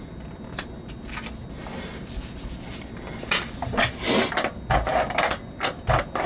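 Paper and cardstock being handled and slid across a scrapbook layout: soft rustling and scattered light taps, busier from about halfway, where one sharp tap is the loudest sound.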